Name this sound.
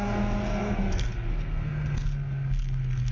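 car engine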